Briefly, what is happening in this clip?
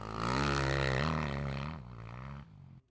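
Dirt bike engines revving up and down as riders pass.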